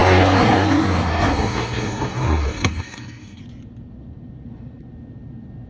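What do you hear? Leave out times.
Trumpf C160 cordless double-cut shear running and cutting through a sheet-metal channel: a loud motor whine with a hiss of shearing metal.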